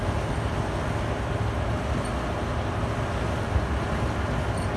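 Claas Lexion 585R combine harvester running steadily while its unloading auger pours rice into a bankout wagon: an even mechanical drone over a low engine hum, with a few faint ticks.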